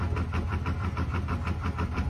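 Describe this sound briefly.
Secondhand diesel engine running on a test run with a rapid, even pulse of firing strokes over a deep rumble.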